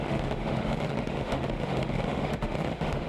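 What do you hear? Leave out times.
Vintage racing hydroplane's engine running hard at a steady high speed, heard from aboard the boat, mixed with loud wind and water rush from the hull skimming the lake. The note holds steady.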